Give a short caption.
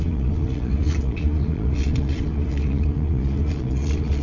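Steady low hum of a running appliance motor, with scattered light clicks and rustles from a knife and gloved hands trimming raw chicken on a plastic bag.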